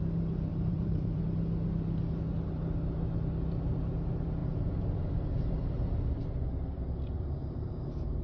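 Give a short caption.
A motor vehicle running while on the move.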